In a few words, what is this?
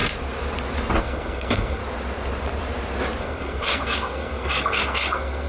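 honey bees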